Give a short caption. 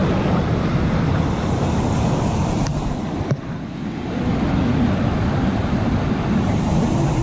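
Water pouring over and through a low stone dam spillway and rushing past in a fast current.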